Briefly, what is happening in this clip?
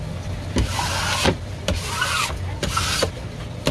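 Knife working on a cutting board as a red seabream is cut up: scattered sharp taps and clicks with short rasping scrapes of the blade, over a steady low hum.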